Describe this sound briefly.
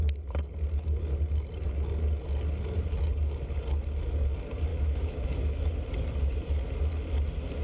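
Heavy low wind rumble and ride vibration on a bicycle-mounted action camera while riding along a wet park path.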